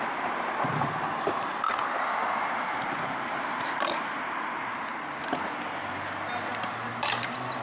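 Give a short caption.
Stunt scooter rolling on concrete skate park ramps, with irregular sharp clacks of the deck and wheels knocking and landing on the concrete, over a steady murmur of voices.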